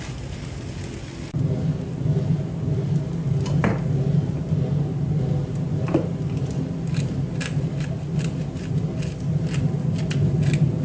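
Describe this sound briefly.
Smoked duck and rice frying in a nonstick pan, sizzling as a wooden spatula stirs and scrapes.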